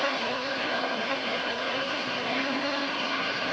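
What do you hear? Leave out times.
Scale RC Liebherr R956 excavator working, a steady motorised whir from its hydraulics and engine-sound unit.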